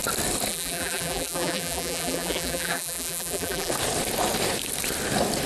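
Hereford calves grazing close by: faint, irregular tearing and crunching as they rip and chew dry grass.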